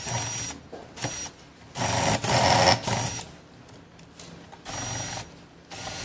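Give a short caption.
Cordless electric screwdriver running in short bursts on the screws of a robot vacuum's plastic base, about seven whirring spurts.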